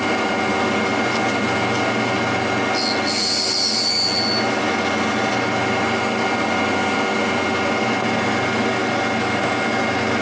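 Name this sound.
wood lathe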